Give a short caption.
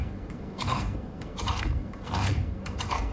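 Tools working wood, likely on the new wooden hammer handle.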